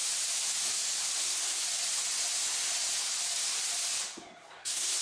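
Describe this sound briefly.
Spray gun spraying plaster onto a wall.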